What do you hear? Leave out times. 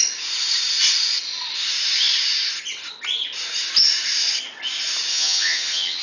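Baby cockatiel chicks giving harsh, high-pitched food-begging calls, nearly continuous with brief breaks.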